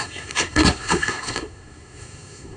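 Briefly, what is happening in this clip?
Packaging being handled: scattered clicks and taps of boxes set down and picked up.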